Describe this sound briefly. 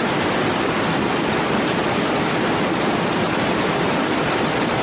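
Steady rush of a rocky forest stream flowing.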